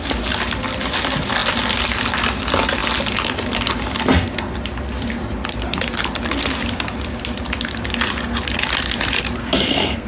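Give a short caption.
Parchment baking paper crinkling and rustling in repeated bursts as it is peeled back from the sides of a baked cheesecake.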